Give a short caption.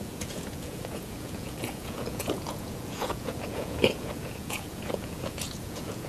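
Close-up crunching and chewing of crispy chicharon bulaklak (deep-fried pork mesentery): many sharp, irregular crunches over steady chewing, with some loud bites.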